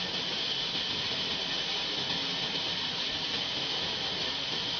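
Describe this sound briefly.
Band sawmill blade running through a log on the carriage, sawing it lengthwise with a steady, high hissing whine.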